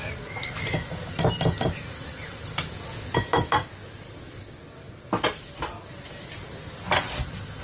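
Metal spoon knocking and scraping against a metal saucepan while stirring, in about ten short, irregular clinks in small clusters, over melting cow's butter.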